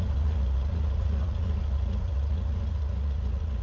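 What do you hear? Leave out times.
Single-engine light aircraft's piston engine and propeller running at low taxi power, heard from inside the cabin.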